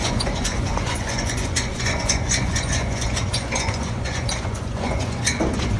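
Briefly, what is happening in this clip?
Irregular clicking and tapping of a dog's claws on a metal grated catwalk, over a low steady rumble.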